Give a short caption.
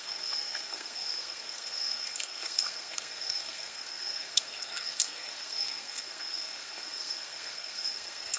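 Scattered sharp clicks and small sucking sounds as cooked snail shells are picked up and the meat is sucked out, over a steady high-pitched insect drone.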